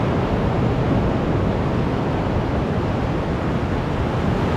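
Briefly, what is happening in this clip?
Ocean surf.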